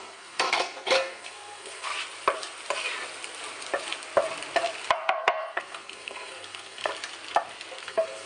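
Wooden spatula scraping and knocking scrambled eggs out of a hot non-stick frying pan onto a steel plate, with a light sizzle from the freshly cooked eggs. Many short knocks and scrapes, and a few brief ringing clinks in the second half.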